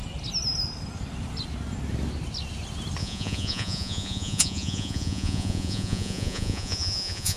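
Outdoor ambience: wind rumbling on the microphone, with scattered short bird chirps.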